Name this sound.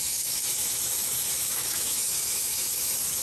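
frying food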